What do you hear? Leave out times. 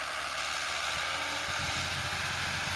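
Ford 7810 tractor's diesel engine running steadily as it tows a bale wrapper across a field.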